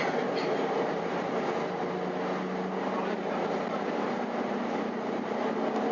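Cabin noise inside a moving SOR CN 8.5 midibus: steady engine drone and road noise heard from the passenger seats.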